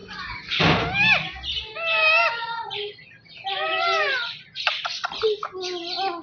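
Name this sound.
parakeet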